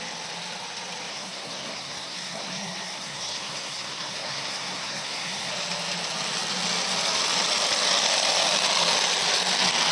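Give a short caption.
Bing gauge 1 tinplate electric locomotive running on tinplate track: a steady mechanical rattle from its motor gearing and wheels on the rails.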